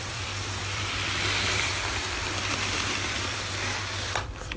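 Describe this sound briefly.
Flame point Siamese cat purring loudly close to the microphone, in slow swells.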